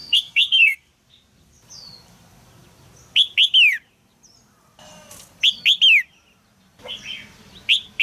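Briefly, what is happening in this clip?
Red-whiskered bulbul chirping.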